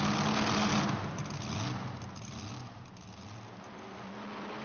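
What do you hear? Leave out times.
Engines of super modified two-wheel-drive pulling trucks. First a supercharged engine runs after its pull. After a brief lull, another truck's engine rises steadily in pitch as it launches and pulls the sled at full throttle.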